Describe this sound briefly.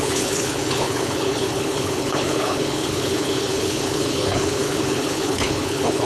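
Hot oil sizzling in a frying pan of sweet potato fries, with metal tongs clicking against the pan now and then as the fries are lifted out, over a steady hum.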